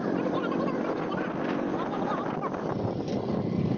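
Hero commuter motorcycle's small single-cylinder engine running steadily while riding on a dirt track, with road and wind noise; the engine sound grows louder about three seconds in.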